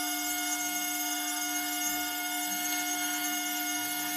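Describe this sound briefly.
A small CNC router cutting a folding-knife handle scale with a spindle-mounted end mill: a steady machine whine with tones that shift and glide in pitch as the cut moves.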